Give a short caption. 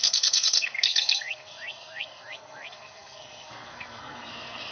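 Marsh wren singing.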